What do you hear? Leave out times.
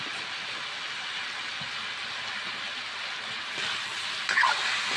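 Potatoes and onions with masala paste frying in a metal wok: a steady sizzle.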